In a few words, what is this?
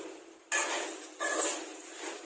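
stirring spoon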